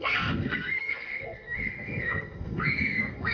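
Children shrieking and squealing in long, high-pitched cries, several in a row, while running about on grass.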